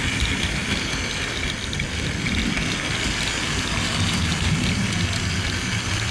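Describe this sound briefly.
Model train running along the track, heard from a camera riding on the wagon: a steady rumble and rattle of wheels on rail with a constant whine.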